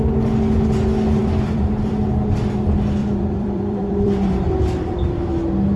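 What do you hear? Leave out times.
A 2001 New Flyer D30LF transit bus's Cummins ISC diesel engine and Allison B300R automatic transmission, heard from inside the bus.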